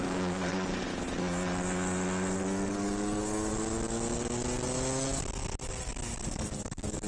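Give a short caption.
Rotax Max 125 single-cylinder two-stroke kart engine heard close up from on board while lapping, its pitch repeatedly rising and falling as the revs climb on the straights and drop into the corners.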